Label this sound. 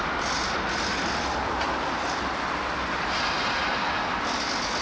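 siren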